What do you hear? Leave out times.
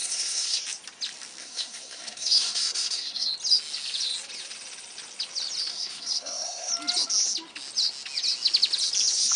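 Village weavers chattering: a dense stream of rapid, high chirps and trills that comes in bursts with short lulls.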